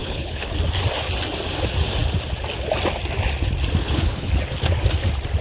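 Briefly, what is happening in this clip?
Wind gusting across the microphone: a steady rushing noise with a low, uneven buffeting rumble that swells and eases.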